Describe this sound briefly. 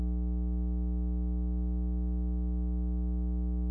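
Steady electrical mains hum, a low buzz with a stack of overtones that does not change.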